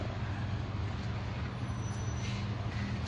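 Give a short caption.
Heavy diesel truck engines idling close by, a steady low hum.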